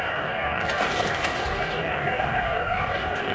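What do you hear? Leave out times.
Ocean water lapping and gurgling against a kayak's hull, a steady noise.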